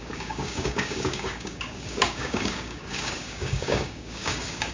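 Handling noise: scattered light clicks and knocks, with a few dull thuds, as dental instruments and small objects are picked up and moved about on a work surface.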